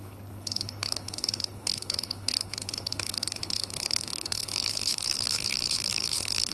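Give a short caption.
Shimano Curado K baitcasting reel's Skygitz drag clicker ticking.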